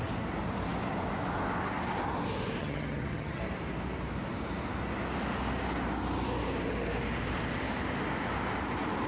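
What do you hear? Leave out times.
City street traffic.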